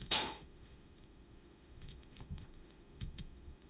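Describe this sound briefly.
Kitchen handling sounds at a stovetop pan.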